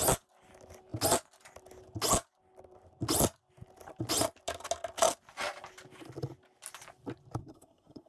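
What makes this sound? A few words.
drill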